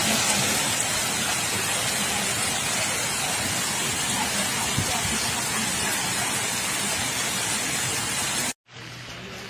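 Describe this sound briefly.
Heavy rain and rushing floodwater, a loud steady hiss.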